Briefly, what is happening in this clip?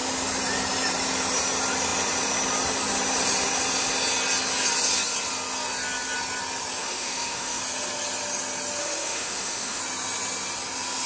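Electric angle grinder running steadily against wood: a constant high whine over a grinding hiss.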